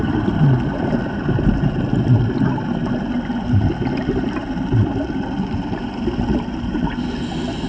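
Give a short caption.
Underwater rumble of water moving past the camera housing.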